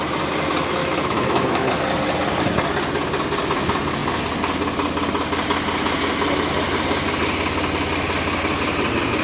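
Swaraj 855 tractor's three-cylinder diesel engine running steadily at low revs, an even low hum with light diesel clatter.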